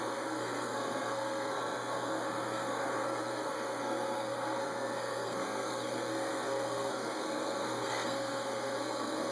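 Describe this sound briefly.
Steady electrical hum with one constant tone, over an even background hiss that does not change.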